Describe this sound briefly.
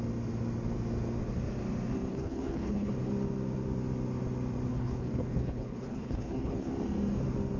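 Honda VFR800X Crossrunner's V4 engine running under way, its note stepping up and down in pitch several times with throttle and gear changes, over steady wind and road rush.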